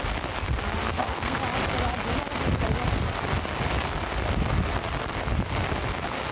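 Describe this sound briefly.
Heavy rain falling steadily, a dense, even hiss.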